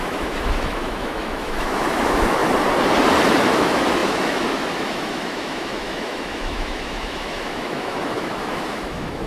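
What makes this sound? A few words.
ambient noise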